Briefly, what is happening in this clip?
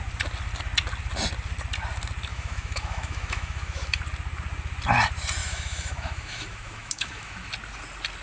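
Close-up chewing and crunching of grilled sparrows eaten off the skewer, with many scattered sharp clicks and smacks.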